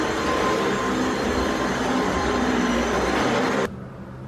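Cordless stick vacuum cleaner running on a rug: a steady motor whine and rush of suction. It cuts off suddenly about four seconds in, leaving quieter room sound and a short thump.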